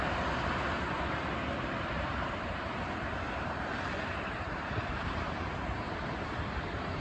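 Steady traffic noise from a multi-lane expressway: the tyres and engines of many cars passing at highway speed blend into one even sound, with no single vehicle standing out.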